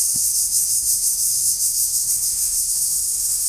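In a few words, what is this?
insect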